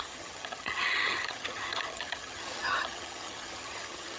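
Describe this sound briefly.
Handling noise from a camera held close.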